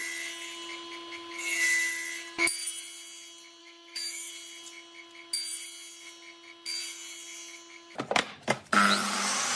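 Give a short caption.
Woodworking machines in turn: a benchtop mortising machine running and boring into hardwood.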